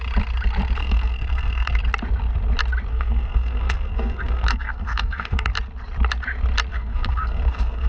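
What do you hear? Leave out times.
Mountain bike rolling down a rocky trail, picked up by a camera mounted on the bike or rider: a steady low wind rumble on the microphone, with frequent sharp clicks and rattles as the tyres strike stones and the bike knocks over the rough ground.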